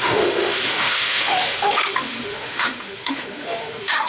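Canned milk poured into a simmering wok of pork and chicken stew, with a hiss for about the first two seconds. Then a metal ladle stirs the stew and clinks against the wok a few times.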